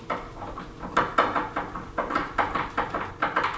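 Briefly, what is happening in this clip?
Screwdriver turned by hand, driving a screw through a metal slide latch into a wooden gate.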